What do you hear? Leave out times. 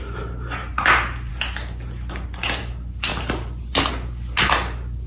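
Tap shoes stepping on a concrete floor as someone walks up.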